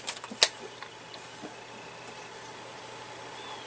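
A few quick, sharp clicks and knocks in the first second as a coffee mug is handled and picked up, then a faint quiet room background.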